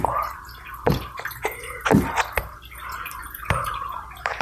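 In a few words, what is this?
phone handling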